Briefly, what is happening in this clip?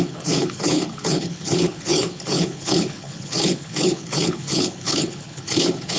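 Fresh coconut being scraped against a serrated metal grater.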